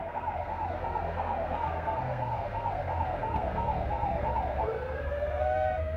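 Police siren yelping, its pitch sweeping up and down about three times a second. About four and a half seconds in it switches to a rising tone that holds steady, with a low rumble beneath.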